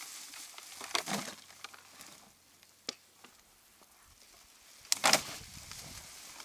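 Litter being gathered by hand on the shore: two short bursts of rustling and knocking, about half a second in and again about four and a half seconds in, with a single sharp click between them.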